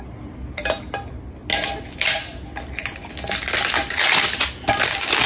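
A knife blade working at the metal tin packaging of Le Male Elixir to open it: a few sharp clicks about a second in, then a dense run of scraping and clicking of blade on metal, loudest about four seconds in.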